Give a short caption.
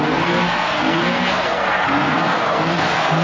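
A car doing smoky donuts.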